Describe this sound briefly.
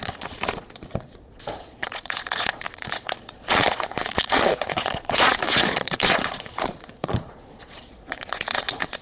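Trading card pack wrappers being torn open and crinkled by hand, in repeated bursts with short pauses between packs.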